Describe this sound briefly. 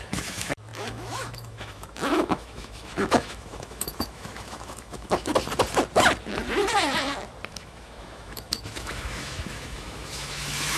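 A zipper on a padded guitar gig bag being pulled open in several quick rasping runs, among knocks of handling.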